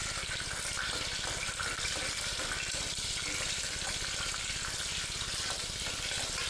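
Chopped green chillies and mustard seeds sizzling in hot oil in a pan, with scattered crackling pops from the seeds.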